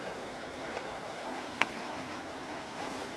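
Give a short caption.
Steady rush of moving water in a marina lock as a small wooden sailing yacht moves through it, under a faint low steady hum.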